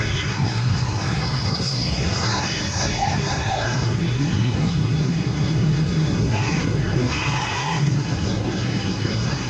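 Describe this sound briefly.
Congested street traffic: car and motorcycle engines running at a crawl.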